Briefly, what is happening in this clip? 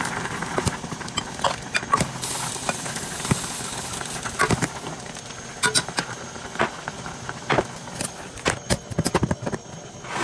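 Kitchen clatter.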